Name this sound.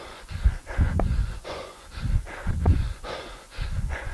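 breathing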